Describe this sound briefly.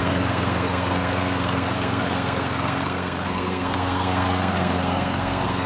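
Tecumseh 5.5 hp single-cylinder four-stroke lawn mower engine running steadily and evenly, purring, after a carburetor clean and a throttle spring adjustment.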